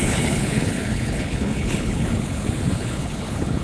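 Street traffic noise: a car driving along the road toward the camera, with a low wind rumble on the microphone.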